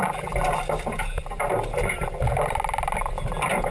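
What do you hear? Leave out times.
Rushing wind and water noise of a Farr 40 racing yacht under sail, picked up by a deck-mounted camera's microphone.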